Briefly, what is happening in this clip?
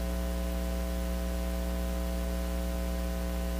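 Steady low hum with several unchanging tones over a faint hiss, without any change as the cut goes on.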